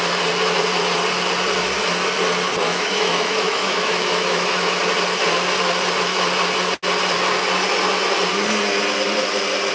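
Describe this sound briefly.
Nutribullet blender motor running steadily, pureeing boiled carrots with water into a smooth liquid.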